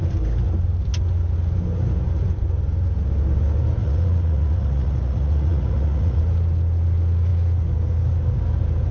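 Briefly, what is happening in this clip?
Caterpillar 120H motor grader's diesel engine running steadily.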